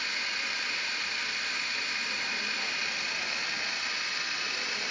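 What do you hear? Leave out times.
Woodworking CNC router running: a steady hiss with a faint high whine.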